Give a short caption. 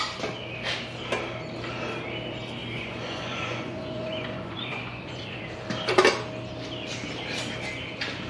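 Metal hand tools and loose parts clinking and clattering against a stripped-down cast-iron V8 engine block in irregular sharp strikes, over a steady low hum.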